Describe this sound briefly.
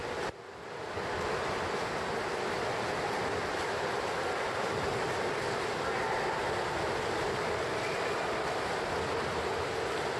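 Steady wash of splashing water from a swimmer doing front crawl in a pool.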